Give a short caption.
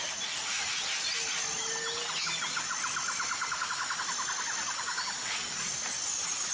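Outdoor nature ambience of birds and insects. A high insect chirring comes in even, regular pulses over a soft hiss.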